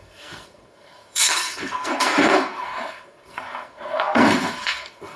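Hard household objects being handled and moved about, clattering and knocking in two bouts, the second opening with a sharp knock.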